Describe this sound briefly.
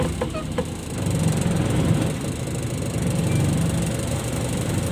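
Engine and road noise inside a small van's cabin while it drives, a steady hum.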